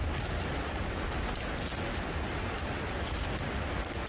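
Campfire crackling, with scattered small pops and ticks, more of them in the second half, over a steady low rumble.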